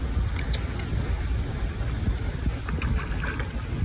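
Outdoor water ambience: a steady low rumble with small splashes and drips of water, most of them in the second half.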